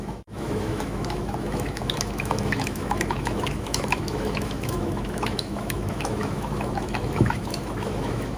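Beaten eggs being stirred by hand in a bowl, a wet sloshing with many small clicks. Oil is poured into the eggs partway through.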